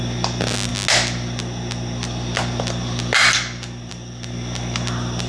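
A large plastic garlic powder container being shaken and tapped as the powder is sprinkled out, giving several sharp clacks. The loudest come a little over half a second in and about three seconds in, over a steady low hum.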